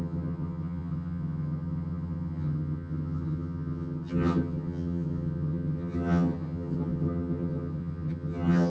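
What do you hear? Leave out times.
Chevrolet Camaro ZL1 1LE's supercharged V8 heard from inside the cabin, cruising with a steady low drone.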